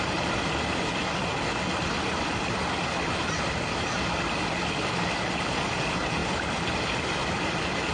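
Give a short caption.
Creek water running steadily over rocks, a constant even rushing.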